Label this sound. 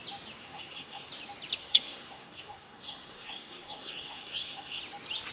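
bird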